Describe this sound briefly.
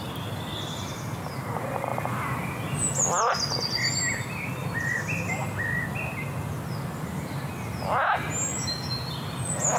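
Birds calling.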